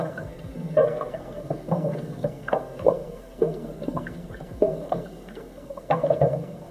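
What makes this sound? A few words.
water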